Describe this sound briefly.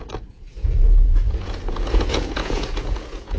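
Rustling and clicking of clothing and gear rubbing against a body-worn action camera, over a low rumble inside an elevator car.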